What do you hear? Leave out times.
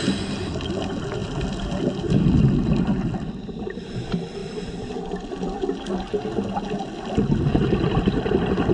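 Scuba diver breathing through a regulator underwater.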